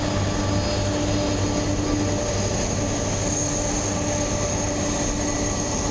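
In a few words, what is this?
jet engine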